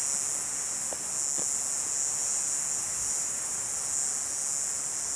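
Crickets chirping in a steady, unbroken high-pitched chorus.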